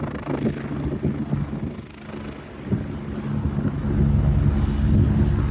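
Helicopter running on the ground, its engine and rotor hum building louder and steadier from about halfway through. Wind buffets the microphone in the first half.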